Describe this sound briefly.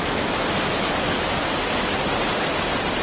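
Small waterfall cascading over rocks into a stream: a steady, even rush of falling water with no change in level.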